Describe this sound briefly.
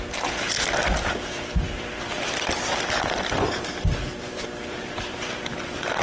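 Bible pages being turned and handled close to a microphone: scattered short rustles and clicks with a few soft low thumps, over a faint steady hum.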